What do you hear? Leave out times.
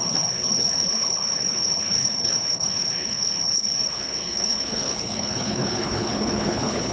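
Container freight train rolling past, its wagons running steadily along the rails with a continuous high-pitched wheel squeal over the rumble.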